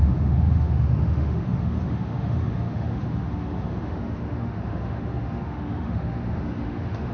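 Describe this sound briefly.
Outdoor street ambience.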